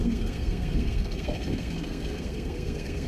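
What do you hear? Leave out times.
Water sloshing and lapping around a small boat, over a steady low rumble.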